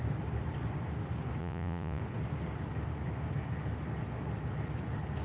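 Ship's engine running, a steady low rumble with no change in pitch or level.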